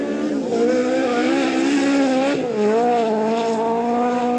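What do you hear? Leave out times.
Lowered VW Beetle autocross car's engine running hard on a dirt track, its pitch rising and dipping as the throttle is worked.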